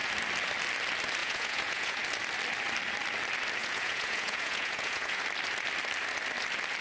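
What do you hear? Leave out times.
Audience and orchestra applauding in a concert hall: a long, dense round of clapping that slowly dies down.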